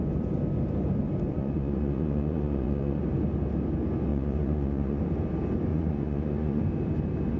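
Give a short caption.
Airbus A320 cabin noise in flight, heard from a window seat over the wing: the steady rumble of the turbofan engines and airflow, with faint steady high tones above it.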